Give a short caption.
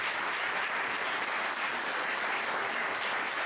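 An audience applauding, many people clapping at a steady level.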